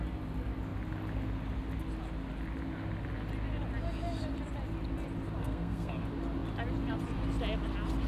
Soundscapes > Urban
Cardiff - Walking Through Town, Towards Womanby St 02
cardiff, city, citycentre, fieldrecording